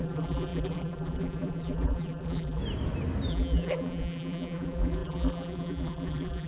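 Steady low rushing roar of the rain-swollen Bagmati River, with a few brief high falling calls and a single sharp click about three and a half seconds in.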